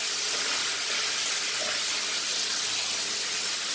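Mutton pieces and sliced onions frying in a nonstick kadai with a steady sizzle, stirred with a spatula.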